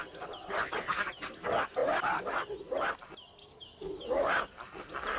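Two dogs fighting, growling and snarling in rough, irregular bursts, with a brief lull about three and a half seconds in.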